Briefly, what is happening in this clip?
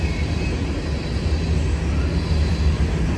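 Freight cars of a long mixed freight train (boxcars, covered hoppers and tank cars) rolling past close by: a steady rumble and rattle of steel wheels on the rails.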